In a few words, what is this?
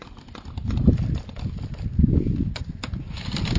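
airsoft gun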